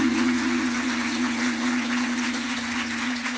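Audience applauding while the acoustic guitar's last chord rings on and dies away near the end.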